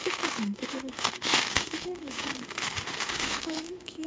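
Clear plastic bag crinkling and rustling as a small plush toy is worked out of it by hand, an irregular crackle that is loudest about halfway through.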